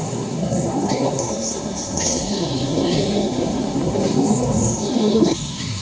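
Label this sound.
bird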